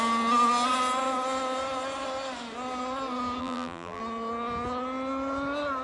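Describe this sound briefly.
Twin RCMK 26cc two-stroke engines of a 52cc radio-controlled powerboat running at high revs with a steady high buzz.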